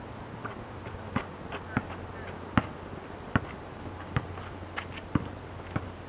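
Basketball dribbled on pavement: a steady run of sharp bounces, a little faster than one a second, starting about half a second in.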